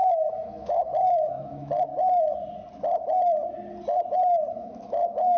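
Spotted dove bow-cooing rapidly: loud, short coos that each rise and then fall, coming in quick pairs about once a second. This is the fast bow-coo display that is used to provoke wild doves.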